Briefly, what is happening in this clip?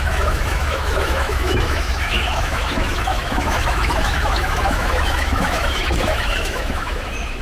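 Shallow water trickling steadily along a small stone-lined channel.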